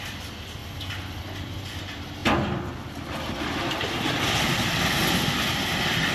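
Komatsu PC490 hydraulic excavator demolishing a brick and concrete building: the diesel engine runs steadily, a sharp crash comes about two seconds in, then masonry and concrete rubble crumbles and falls continuously.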